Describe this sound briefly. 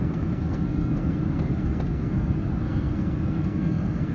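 Steady low rumble of a Boeing 767 airliner's engines and airflow, heard inside the passenger cabin at a window seat while on approach to land.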